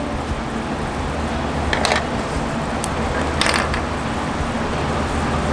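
A pencil marking a wooden board, two short scratchy strokes about a second and a half apart, over a steady low hum.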